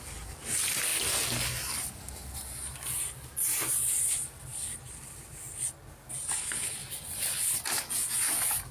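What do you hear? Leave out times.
Shiny thin nylon shell of an ultra-thin duck-down puffer jacket rustling and swishing as it is handled, in irregular swishes, some louder than others.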